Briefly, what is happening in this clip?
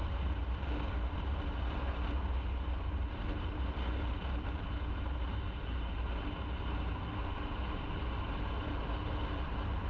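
Motorcycle running at a steady pace on the road: a constant, loud low rumble with a steady engine note.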